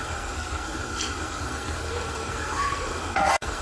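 A pot of water at a rolling boil, a steady low bubbling hiss, while blanched spinach is lifted out with a wire skimmer. Near the end comes a short, loud clatter.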